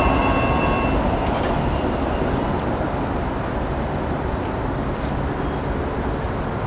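Light rail train running past, its rumble slowly fading. A few high steady ringing tones stop about a second in.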